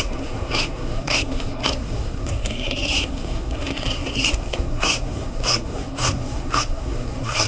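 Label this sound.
scissors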